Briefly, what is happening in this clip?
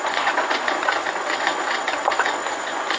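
Clarke CL500M mini lathe cutting a left-hand thread on a thin rod: faint crackling and light ticking.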